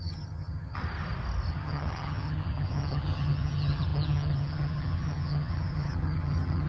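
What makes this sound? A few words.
insect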